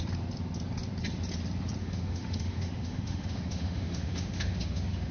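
Antique stationary gas engines running: a steady low engine drone with frequent irregular sharp clicks and ticks over it.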